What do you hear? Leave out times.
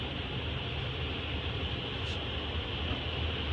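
Steady low rumble of touchless car wash tunnel machinery and conveyor, heard muffled from inside a car's cabin.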